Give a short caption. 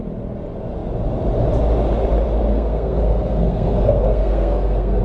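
Motorcycle engine running loudly.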